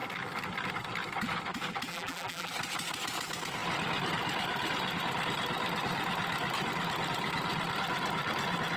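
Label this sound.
power tiller engine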